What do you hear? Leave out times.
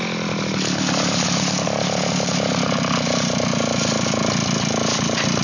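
Small petrol engine of a CY80 mini power tiller idling.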